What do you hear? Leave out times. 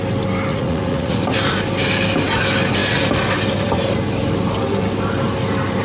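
Tomato stew bubbling and sizzling in a pot.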